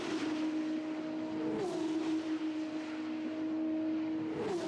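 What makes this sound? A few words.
race car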